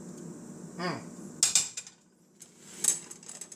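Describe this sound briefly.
A dinner plate set down and the camera handled on the kitchen counter: a few sharp clatters and knocks.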